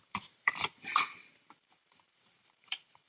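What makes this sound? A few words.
screwdriver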